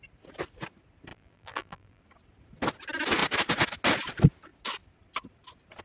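Fabric rustling and light knocks from clothes and a blanket being handled and laid down, with a longer rustle from about three seconds in that ends in a soft thump.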